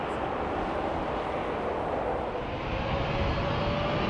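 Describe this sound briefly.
Boeing 787 jet engines running with a loud rumble.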